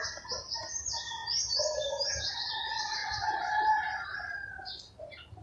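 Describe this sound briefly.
Birds chirping in a dense run of short, rapid, overlapping calls.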